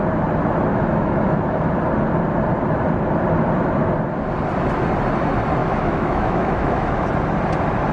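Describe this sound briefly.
Steady cabin roar of a Boeing 777-300ER in cruise: engine and airflow noise heard from inside the cabin, with two brief dips in level.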